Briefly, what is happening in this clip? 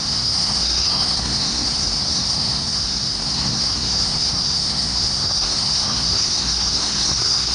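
Summer insects keep up a steady high-pitched drone.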